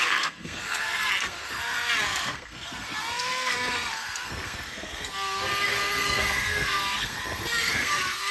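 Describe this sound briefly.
Electric hoof trimmer cutting down a mule's overgrown hoof horn. Its motor's pitch sags under load and recovers again and again as it takes pass after pass.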